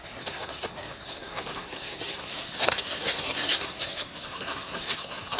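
Wet microfiber wash mitt rubbing over a car's soapy paint: a run of short, irregular swishing strokes.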